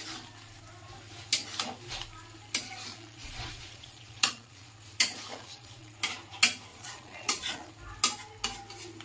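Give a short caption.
A metal spatula stirring and scraping thick curry in a kadhai.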